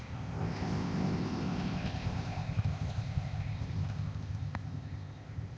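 A motor engine running steadily with a low, even pulse, swelling louder for about a second near the start. A single sharp metallic click near the end.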